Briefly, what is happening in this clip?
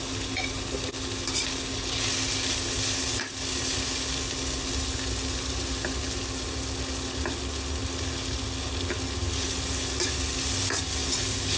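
Vegetables sizzling as they stir-fry in oil in a stainless steel wok, with a slotted metal spatula scraping and clicking against the pan. A steady low hum runs underneath.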